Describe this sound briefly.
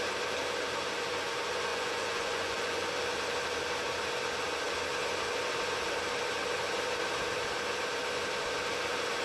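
Knee mill spindle running steadily with an end mill cutting a black plastic workpiece, a constant machine whine over a hiss.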